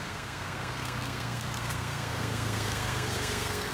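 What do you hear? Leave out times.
Street traffic.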